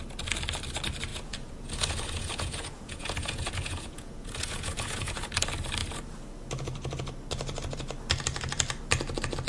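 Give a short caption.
Continuous typing on a Matrix IM+ custom mechanical keyboard fitted with lubed silent Gateron Brown switches, a polycarbonate plate and GMK keycaps: a dense run of short key clicks.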